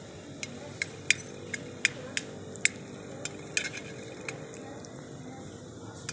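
A hen pecking feed from a stainless steel bowl: about a dozen sharp, irregular clinks of beak on metal.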